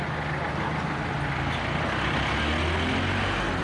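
Steady loud rumbling background noise, with a heavy low drone that swells somewhat around the middle.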